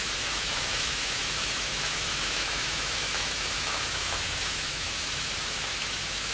Yerevan, Arménie - Cascade complex
Cascade park is an enormous artistic complex, posed on a hill. Inside, there's a huge collection of escalators, going to the top and making drone sounds. Built during the Soviet era, Cascade is big, very big ! That's why there's so much reverb inside the tunnel.